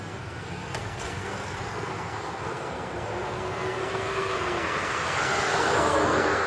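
A vehicle passing by: its noise swells for several seconds to a peak near the end and then fades, and its hum drops in pitch as it goes past.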